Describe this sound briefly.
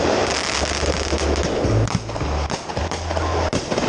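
Fireworks going off in a dense, uneven string of sharp bangs and crackles, with stretches of hissing from rising shells and sparks.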